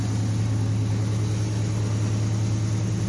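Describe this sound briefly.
1985 Chevrolet Camaro engine idling steadily through its new exhaust.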